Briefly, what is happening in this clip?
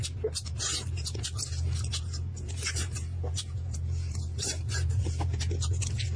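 Close-up eating sounds: chicken meat being torn by hand and chewed with wet smacks and many quick crackles and clicks. A steady low hum runs underneath.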